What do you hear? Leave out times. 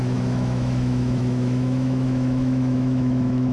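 Kawasaki Tandem Sport jet ski's two-stroke engine running at a steady pitch, with water rushing and spraying along the hull.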